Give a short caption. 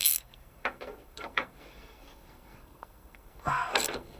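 Hand ratchet clicking in several short bursts as the cowl panel's bolts are backed out.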